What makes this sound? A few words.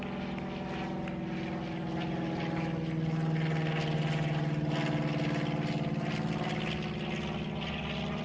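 airplane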